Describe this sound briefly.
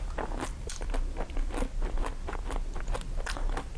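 Close-miked eating sounds: a frozen sweet being bitten and chewed.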